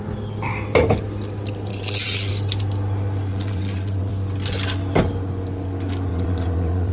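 Sharp metallic clicks and a short rasp from a steel tape measure being pulled out and held against a hitch ball mount to measure ball height, over a steady low hum. The loudest click comes about a second in, the rasp about two seconds in, and a few more clicks about five seconds in.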